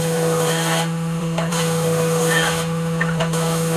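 Repeated scraping, rasping strokes of a hand tool on wooden boards, each lasting roughly half a second to a second, over a steady low hum.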